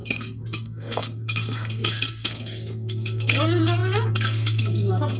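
Rapid light clicks and clinks over a steady low hum. From a little past halfway, voice-like calls join in, rising and falling in pitch.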